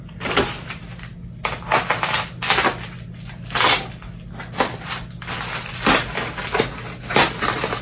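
Packing material being pulled out of a shipping box: irregular rustling and crinkling, with scattered clicks and two sharper knocks late on.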